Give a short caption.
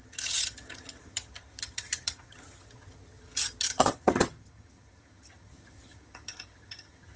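Scattered clicks and metallic knocks of hand tools on a motorcycle brake caliper: a socket ratchet worked on the caliper's fittings, and tools set down on the workbench.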